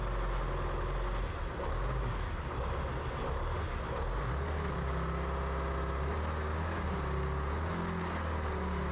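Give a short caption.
Pettibone PM245 wheel loader's engine running as the loader drives forward under its own power, its speed rising and falling several times.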